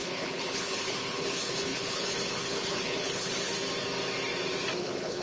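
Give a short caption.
Wood lathe spinning a wooden spindle while a hand-held turning tool cuts and scrapes along it: a steady, loud rasping.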